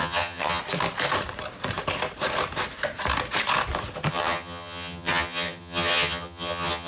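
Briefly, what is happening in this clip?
Scissors cutting stiff paper in quick, repeated snips, with the sheet rustling as it is turned.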